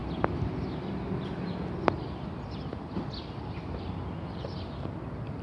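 Small birds chirping repeatedly over a faint, steady low rumble, with two sharp clicks about one and almost two seconds in.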